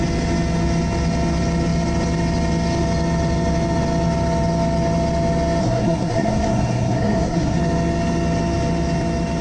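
Steady engine drone of a helicopter heard from inside the cabin: an even noise with several held tones over it.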